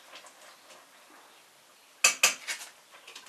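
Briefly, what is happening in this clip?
Stainless steel pots, lids and a metal spoon clinking in a few short bursts.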